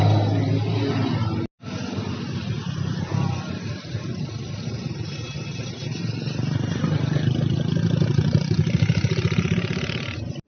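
Motorcycle engine running close by amid road traffic, a steady engine hum with passing vehicles, broken by two brief gaps.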